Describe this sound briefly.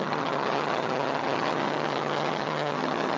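Engine of a vehicle on a race circuit, revving up through the gears with sharp pitch drops at each shift.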